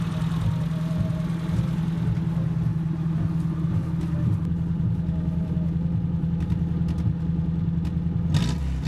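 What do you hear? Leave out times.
Toyota Corolla AE80 1.3 four-cylinder engine idling steadily.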